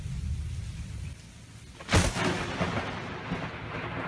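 Close lightning strike: a low thunder rumble, then about two seconds in a sudden loud thunderclap, followed by continuing rolling thunder.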